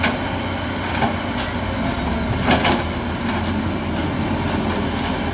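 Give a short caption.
Heavy diesel engines of a JCB tracked excavator and dump trucks running, the low rumble swelling and easing.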